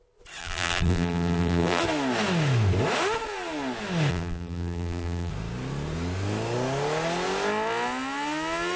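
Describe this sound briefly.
Honda CBR1000RR Fireblade inline-four engine revving through a GRmoto aftermarket exhaust: a few quick throttle blips.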